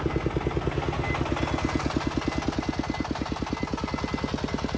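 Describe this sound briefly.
Single-cylinder diesel engine of a soil-laden công nông three-wheeled truck running steadily under load, pulling through soft ploughed ground.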